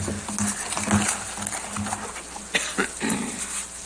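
A few faint, sharp clicks and rustles of papers being gathered up at a lectern microphone.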